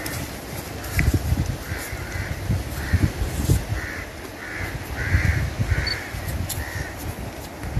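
A bird calling repeatedly: a series of about ten short calls spaced under a second apart. Underneath is a gusty low rumble of wind on the microphone.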